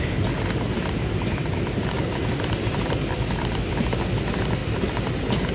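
Footsteps walking at a steady pace on the steel catwalk of an oil tanker's main deck, over a steady rushing background.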